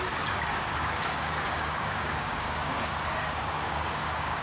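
Steady rush of a shallow river's water running and rippling over its bed.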